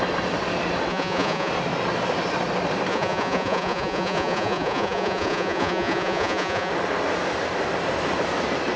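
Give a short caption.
Freight cars of a CN freight train rolling past at close range: a steady, loud noise of steel wheels running on the rails.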